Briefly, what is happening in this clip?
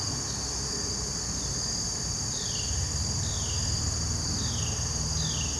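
Steady, high-pitched insect chorus of the crickets and katydids of an evening woods.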